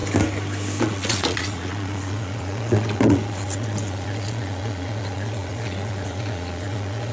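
Handling noises: a few light clicks and rustles, then a louder knock about three seconds in, over a steady low hum.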